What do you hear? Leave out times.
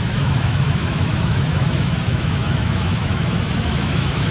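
Steady low rumble with a fainter hiss above it, much like distant road traffic.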